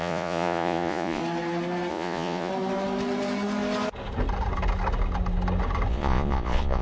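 A race car engine note rising steadily as it comes up the track. About four seconds in the sound cuts abruptly to the inside of a race car's cockpit: a louder, rougher engine with heavy rumble.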